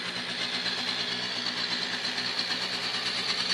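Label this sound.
moped engine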